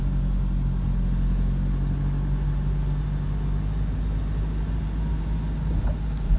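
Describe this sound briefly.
Steady low drone of a car's engine and road noise heard from inside the cabin, the car moving slowly in heavy traffic.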